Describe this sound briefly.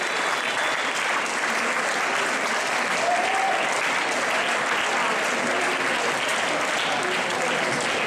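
Audience applauding steadily after a dance.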